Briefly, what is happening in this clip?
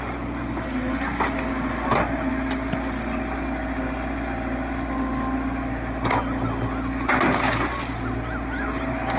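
Crawler excavator's diesel engine running steadily while it digs in deep mud, with a few sharp knocks from the working arm and bucket.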